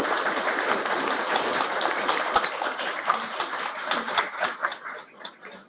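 Applause: many people clapping, thinning out and dying away near the end.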